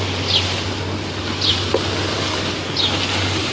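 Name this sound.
chirp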